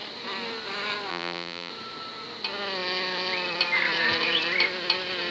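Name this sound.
bee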